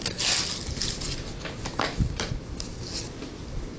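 Stiff baseball cards being slid off a stack and flipped by hand: a papery rustling with a few sharp clicks, twice near the start and twice around the middle.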